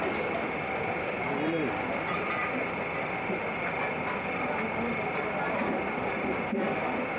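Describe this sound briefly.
Steady running noise of a turning potter's wheel as wet clay is shaped on it, with faint voices in the background.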